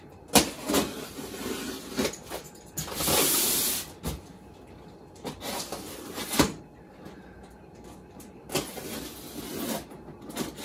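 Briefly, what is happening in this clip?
Cardboard box and styrofoam packing being handled during unpacking: scattered knocks and taps.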